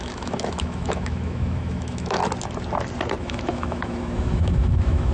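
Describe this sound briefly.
Black plastic trays cracking and crackling as a car tyre rolls over and crushes them.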